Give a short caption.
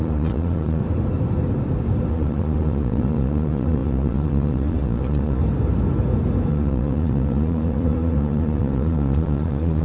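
Airliner cabin noise: a steady, loud drone of engine and rushing air, with a lower hum that comes and goes.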